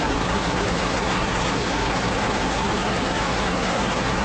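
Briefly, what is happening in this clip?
Engine idling steadily and loudly, unchanging throughout.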